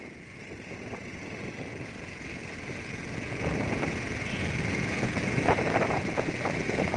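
Motorcycle engine running under way, with wind buffeting the microphone, growing louder over the first half and then holding steady.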